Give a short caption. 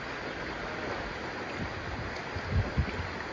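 Steady rushing of a swift, flood-swollen river current.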